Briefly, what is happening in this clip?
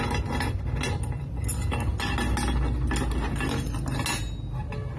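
Small curled flat-bar steel scroll pieces clinking and sliding against a steel plate as they are set in place by hand.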